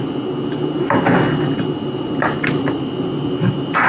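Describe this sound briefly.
Chef's knife cutting king oyster mushrooms on a wooden cutting board: about six sharp knocks of the blade hitting the board at uneven intervals, over a steady background hum.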